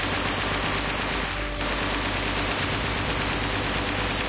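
Machine gun firing long bursts of automatic fire right beside the microphone, loud enough that the shots overload into one continuous hiss. There is a brief break about one and a half seconds in, and the fire stops suddenly at the end.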